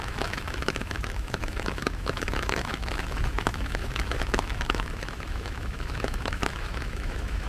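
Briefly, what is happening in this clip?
Steady rain falling: a constant hiss with many sharp, separate drop taps mixed in.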